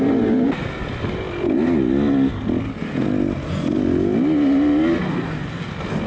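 Dirt bike engine revving up and down as the throttle is worked on a wooded singletrack, with about four surges in pitch, each about a second long.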